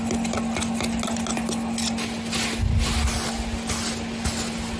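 A small steel trowel scraping and tapping over packed moulding sand around an upturned wok, a quick run of short strokes for about two seconds. Then a softer rustle of sand with one dull thump about three seconds in.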